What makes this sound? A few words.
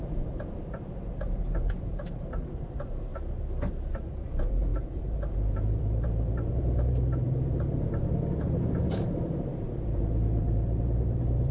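truck engine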